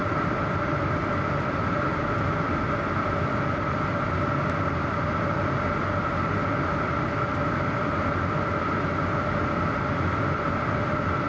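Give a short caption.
Airliner cabin noise in flight, heard from a window seat: the steady, unbroken rush of the jet engines and airflow, with a constant hum of two steady tones in it.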